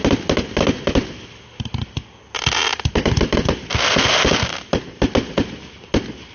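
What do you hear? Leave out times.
Rapid, irregular loud pops and crackling, like a string of firecrackers going off.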